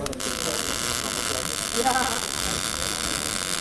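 MIG welder's arc buzzing and crackling steadily as filler wire feeds into the weld, with a brief cut-out just after the start.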